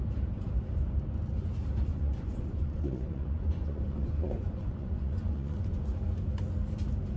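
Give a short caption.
Steady low rumble of an ICE high-speed train heard from inside the passenger car.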